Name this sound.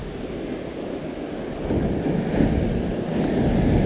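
ocean waves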